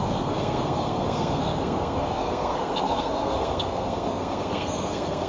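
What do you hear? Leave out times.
Outdoor nest-cam sound.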